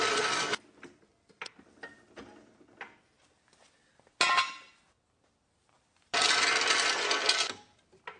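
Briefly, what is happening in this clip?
Metal clanks and clinks of a floor jack and jack stand being worked under a car on a concrete floor.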